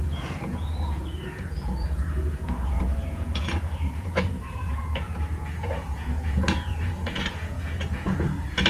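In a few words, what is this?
metal tools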